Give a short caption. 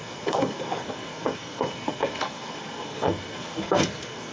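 Scattered clicks and light knocks of hard plastic parts being handled and pressed into place on a Predator 3500 generator's air box housing.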